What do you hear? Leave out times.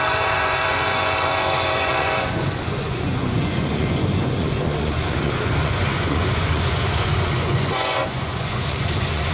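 Railroad crossing bell ringing as the crossing gates come down, while the approaching BNSF freight's lead locomotive sounds its air horn for the crossing.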